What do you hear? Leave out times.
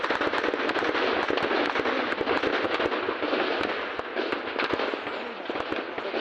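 Sustained rapid gunfire.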